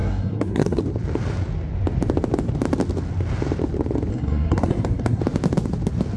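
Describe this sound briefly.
Fireworks display.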